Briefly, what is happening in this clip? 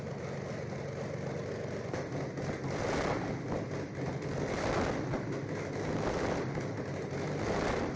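Large multi-cylinder engine of a vintage car chassis, with short open exhaust stubs, running loudly.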